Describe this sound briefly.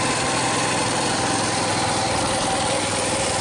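Coleman BT200X mini bike's 196cc single-cylinder engine running at a steady speed as the bike rolls along, heard close up from the rider's seat.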